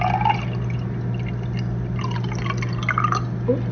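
Fruit punch pouring from a plastic jug into a glass jar, the stream gurgling and splashing unevenly.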